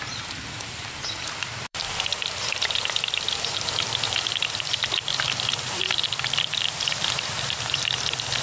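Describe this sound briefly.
Banana slices deep-frying in hot oil in a wok, a dense sizzling crackle that a metal slotted spoon stirs through.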